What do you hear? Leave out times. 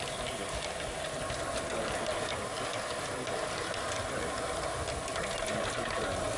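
G-scale garden-railway train running on its track: a steady motor-and-gear hum, with irregular clicks of the wheels over rail joints and points.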